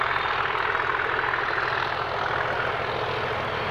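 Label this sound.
diesel locomotive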